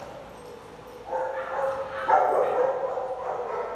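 Dogs barking, the calls starting about a second in and loudest around the middle.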